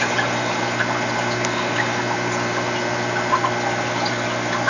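Aquarium water running steadily: a trickling, bubbling hiss with small drips and pops over a low hum.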